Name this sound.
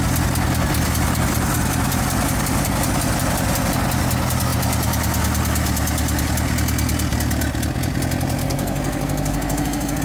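car engine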